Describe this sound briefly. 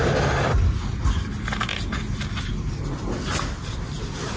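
Hard plastic parts of a Dr. Eggman robot toy handled and rubbed together, with a few small clicks and knocks as its jetpack piece is pulled apart.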